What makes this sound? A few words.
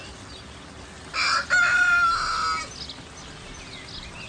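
rooster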